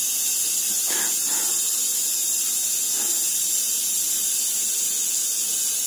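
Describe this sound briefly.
A steady high hiss throughout.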